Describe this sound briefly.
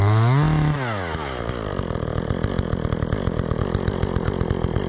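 Chainsaw revving up and dropping back several times.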